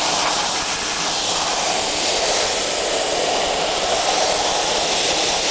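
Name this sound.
spray gun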